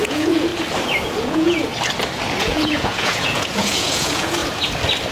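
Pigeons cooing, short low arched calls repeated about once a second, with small birds chirping higher up and a quick run of twittering notes near the end.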